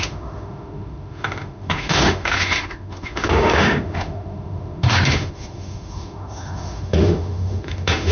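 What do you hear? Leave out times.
Plastic vegetable chopper being handled: its blade grids and frame clatter and click against each other and the wooden tabletop in irregular knocks.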